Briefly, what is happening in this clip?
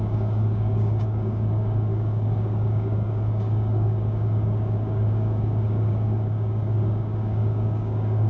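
Airbus A330-300 cabin noise heard at a window seat in flight: the steady, loud drone of its Rolls-Royce Trent 700 engines and the airflow, dominated by a deep constant hum.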